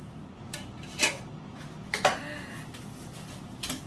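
Glass cookware lids and pans knocking and clinking against each other while being handled in a cardboard box, with a few sharp knocks; the loudest comes a little past halfway and rings briefly. A steady low hum runs underneath.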